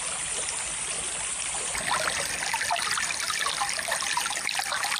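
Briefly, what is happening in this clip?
Creek water running steadily.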